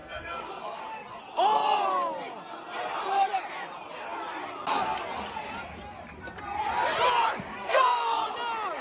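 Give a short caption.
Football fans shouting as their team attacks.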